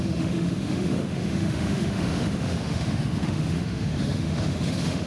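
A dense column of Harley-Davidson V-twin motorcycles riding past, many engines running together in a steady, deep drone.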